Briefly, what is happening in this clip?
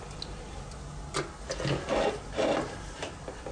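Handling noise of test leads: scattered small clicks as the metal clips are opened and clamped onto a circuit breaker's terminal studs.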